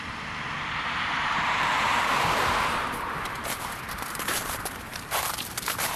Muhlenberg College Hillel, West Chew Street, Allentown, PA, USA - Walking through snow on Chew Street
A peaceful walk through the snow late at night. The streets are quiet and the only sound to be heard is the crunching of the snow and the automated crossing guard warning pedestrians of the traffic.